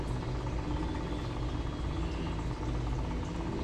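A steady low mechanical hum, even throughout.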